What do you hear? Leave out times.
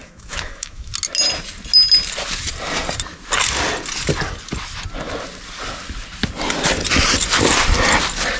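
A rock climber breathing hard in a run of heavy puffs while laybacking up a strenuous crack, with metal climbing gear clinking now and then.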